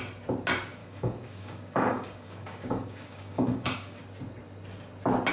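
Potato masher working boiled potatoes in a bowl, knocking against the bowl in a series of about ten irregular knocks.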